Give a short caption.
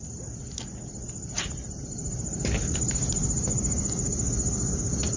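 Steady high-pitched chorus of insects singing without pause.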